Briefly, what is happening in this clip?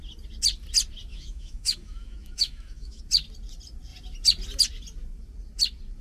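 Eurasian tree sparrows chirping.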